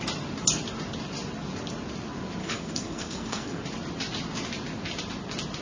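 Silicone spatula stirring thick chowder in a stainless steel stockpot: faint soft scrapes and clicks, with one sharper click about half a second in.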